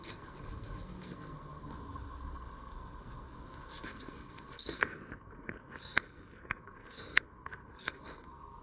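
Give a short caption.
A faint steady hum.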